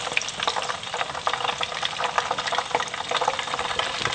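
Hot cooking oil in a frying pan sizzling with a steady, dense crackle as fried pieces are lifted out with a slotted spatula.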